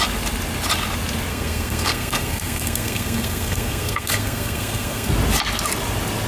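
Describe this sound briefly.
Large kitchen knife chopping tomatoes on a wooden cutting board.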